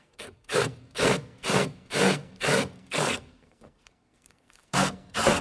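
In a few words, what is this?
drill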